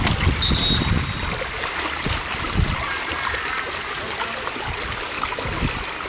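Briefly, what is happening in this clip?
Water rushing down an open fibreglass water slide, a steady hiss.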